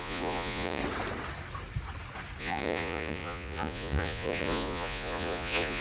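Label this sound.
dog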